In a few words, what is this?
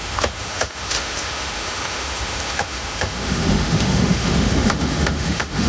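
bamboo cutting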